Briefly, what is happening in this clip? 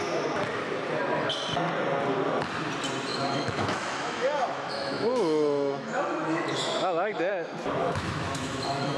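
Basketballs bouncing on a hardwood gym floor, with indistinct voices, echoing in a large gym.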